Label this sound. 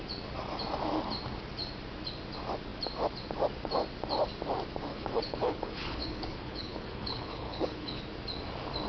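pen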